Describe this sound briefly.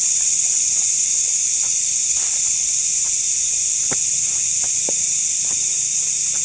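Dense night-time insect chorus in tropical forest: a steady, high-pitched shrill drone, with a few faint scattered clicks.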